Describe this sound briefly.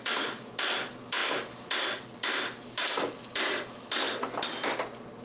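Hand hammer striking a steel drift to drive it through the hot tomahawk head clamped in a vise, punching out the handle eye.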